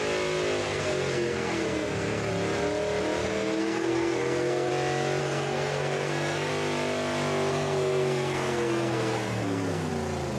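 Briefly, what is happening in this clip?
Pulling-truck engines run hard at high revs while dragging a weight-transfer sled, heard in two separate pulls.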